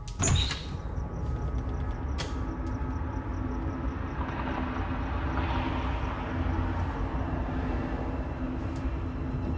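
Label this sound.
sound design drone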